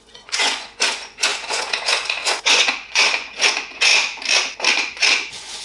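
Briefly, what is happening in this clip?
Kitchen knife work on plastic cutting boards, with clinks of glass bowls.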